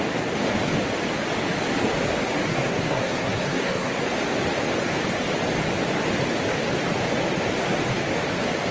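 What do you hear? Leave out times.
Steady, even rushing of running water.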